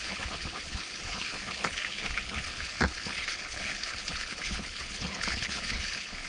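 Mountain bike rolling fast down a wet, muddy dirt trail: steady tyre and rattle noise full of small clicks, with a sharper knock about two and a half seconds in.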